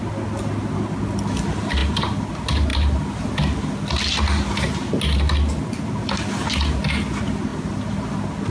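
Computer keyboard being typed on: an irregular run of key clicks, a word typed out key by key, starting after a couple of seconds and stopping a couple of seconds before the end.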